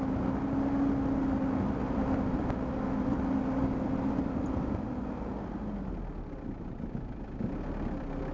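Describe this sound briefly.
Off-road vehicle's engine running under steady load, heard from on board, over a constant rumble of rough ground.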